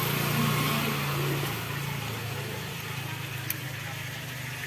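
A motor scooter's engine running close by, swelling to a peak about half a second in and easing off as it passes, over a steady low engine hum.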